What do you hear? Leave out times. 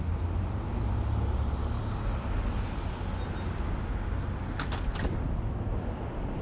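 Steady city road-traffic noise with a heavy low rumble, heard from a moving bicycle.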